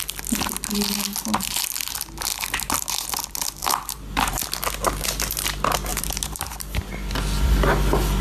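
Clear plastic shrink-wrap on cosmetic cream boxes crinkling and tearing as it is pulled off by hand, a dense irregular crackle that dies away about seven seconds in.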